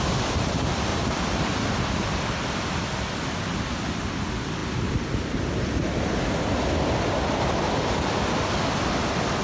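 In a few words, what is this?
ocean waves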